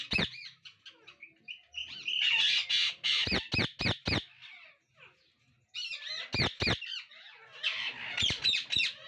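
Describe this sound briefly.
Indian ringneck parakeets squawking and chirping in rapid, repeated calls.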